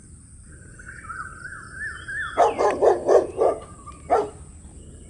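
A bird chirping in a quick repeated trill, then a dog barking: a fast run of five barks and one more a moment later, over a steady high hiss.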